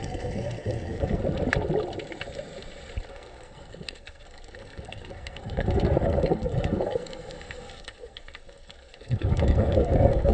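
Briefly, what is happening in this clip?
Underwater sound from a scuba dive heard through a GoPro housing: a steady rush of water.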